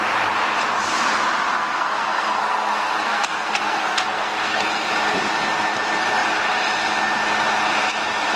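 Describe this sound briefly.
Class 45 'Peak' diesel-electric locomotive's Sulzer twin-bank engine running steadily with a constant hum as it passes close by hauling coaches.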